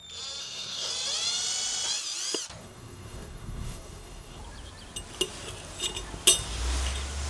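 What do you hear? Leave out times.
Electric drill spinning a small twist bit through a thin brass plate: a whine that wavers in pitch.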